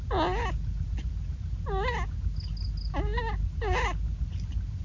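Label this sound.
monkey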